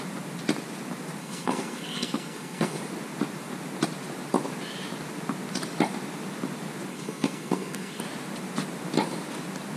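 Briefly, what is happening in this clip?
Tennis balls struck back and forth by racquets in a baseline rally: sharp pops.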